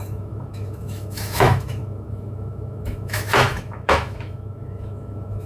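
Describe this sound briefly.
Chinese cleaver cutting celery stalks on a cutting board.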